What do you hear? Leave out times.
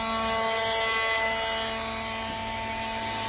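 Ryobi One+ 18-volt cordless leaf blower with a brushless motor running steadily, a whine over the rush of air as it blows leaves.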